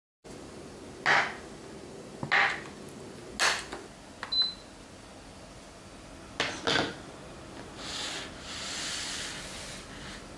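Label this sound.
camera shutter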